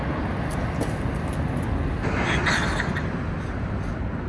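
Steady outdoor background noise: a low rumble with a light hiss over it, and no distinct event.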